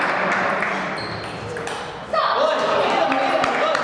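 Table tennis balls clicking off bats and tables in a busy hall, in short irregular ticks over a steady hubbub of voices. A single voice rises clearly about two and a half seconds in.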